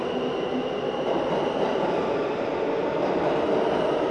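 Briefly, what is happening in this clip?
New York City Subway train pulling out of the station.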